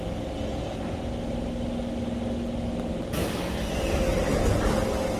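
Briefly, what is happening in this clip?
Interior running noise of a Kawasaki C151 metro train.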